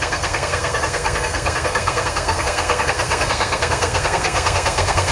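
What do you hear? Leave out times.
Climax geared steam locomotive working its train, with a rapid, even chuffing exhaust and hiss of steam. It grows steadily louder as it approaches.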